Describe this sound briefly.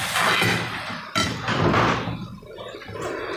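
Metal forks clinking and scraping on ceramic plates in short, irregular clicks, with slurping and chewing as spicy instant noodles are eaten.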